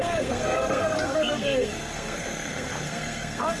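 Several people talking for the first couple of seconds, over a vehicle engine running steadily that comes through more plainly once the voices drop.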